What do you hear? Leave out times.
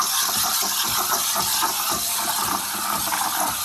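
De'Longhi Magnifica S Smart steam wand frothing milk in a stainless jug: a steady hiss of steam with irregular small crackles as the milk foams for a cappuccino.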